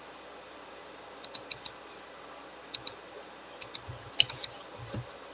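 Computer mouse clicking: a quick run of three clicks about one and a half seconds in, then pairs and small clusters of clicks over the next few seconds while a network settings dialog is opened and a field selected.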